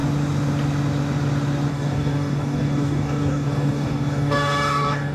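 Large mining hydraulic excavator's diesel engine running steadily under load as it loads a haul truck. About four and a half seconds in there is a short horn blast.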